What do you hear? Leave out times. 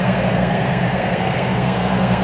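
Engines of a de Havilland Canada Dash 7, a four-engine turboprop airliner, running on an airport apron.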